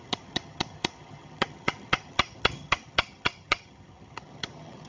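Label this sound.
revolver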